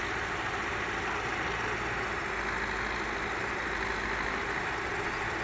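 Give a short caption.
Terex TLB 740S backhoe loader's diesel engine running steadily while the backhoe digs.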